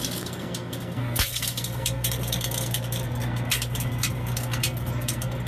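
Microwave oven running with a steady hum while a CD inside arcs, giving irregular sharp crackling snaps, the loudest about a second in; the arcing of the disc's thin metal layer is burning its plastic.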